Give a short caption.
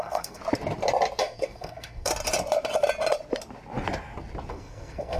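Clinks, knocks and rattles of small metal camp cookware being handled, with rustling as the camera is moved about.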